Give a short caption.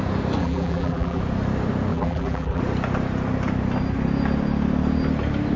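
City street traffic heard from a moving bicycle, with a steady low wind rumble on the camera microphone.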